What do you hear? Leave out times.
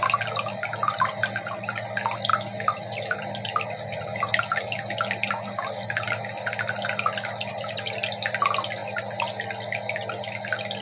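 Aquarium water trickling and bubbling without pause, with many small irregular drips and splashes, over a steady low hum and a faint high whine.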